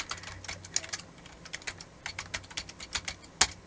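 Typing on a computer keyboard: a quick, uneven run of key clicks as an email address is entered, with one louder keystroke a little before the end.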